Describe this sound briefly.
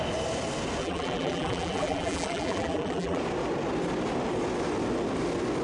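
Meitetsu Seto Line electric train pulling out of an underground station. The motors whine and rise slowly in pitch as it gathers speed, over the wheels' running noise on the rails.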